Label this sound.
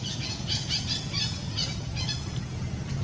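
baby monkey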